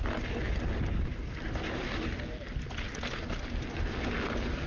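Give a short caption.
Mountain bike riding down a rough singletrack trail: wind rushing over the camera's microphone, with a steady rumble and the bike rattling and knocking over bumps a few times.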